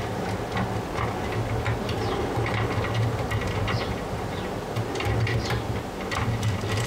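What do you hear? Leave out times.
Plastic LEGO Technic gears and axles clicking and ticking irregularly as the crane's boom is raised and lowered by hand, over a faint low hum.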